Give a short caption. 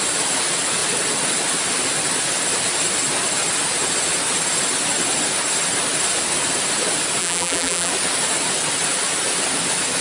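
Steady rushing noise of flowing river water, unchanging throughout, with a constant high hiss on top.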